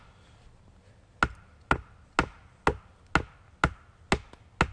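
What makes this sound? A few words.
axe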